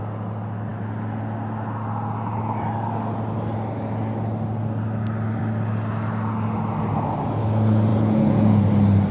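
Motor vehicle engine running with a steady low hum, growing louder and shifting in pitch about seven and a half seconds in as it goes by.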